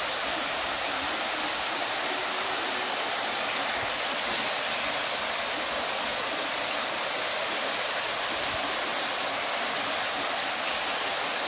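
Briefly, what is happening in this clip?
Fountain water falling and splashing, a steady, even rush of water.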